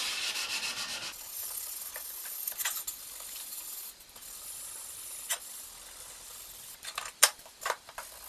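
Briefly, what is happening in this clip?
Hand wet-sanding of primer with wet-and-dry paper.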